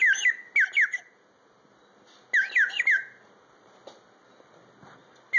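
Water-filled bird whistle blown in four short bursts of quick, falling chirps, with pauses between the bursts.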